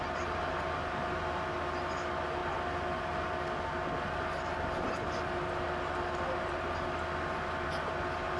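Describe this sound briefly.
Steady drone of a ship's running machinery, a constant hum of several held tones over a noisy rumble.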